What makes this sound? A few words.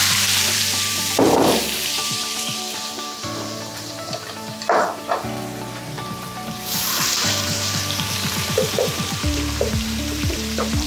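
frying onions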